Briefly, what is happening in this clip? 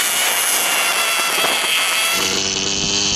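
Small dirt bike engine running under load as it tows a motorcycle that has run out of fuel.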